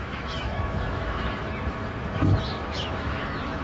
Poznan, Jana III Sobieskiego housing estate - refrigerating unit and birds
recorded at the back of a small butcher's shop. a small refrigerating unit churning buzzing and a tree bustling with sparrows to the left.
Poznan, Poland